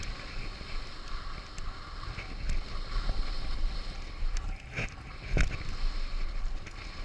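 Wind rushing over a bike-mounted or helmet camera microphone as a mountain bike rolls fast down a dirt trail, with tyre noise and sharp rattles and knocks from the bike. The loudest knocks come a little past four and a half seconds in.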